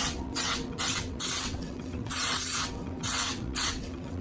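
Aerosol can of Baker's Joy baking spray hissing in about eight short bursts, one near the middle a little longer, greasing a fluted tube pan.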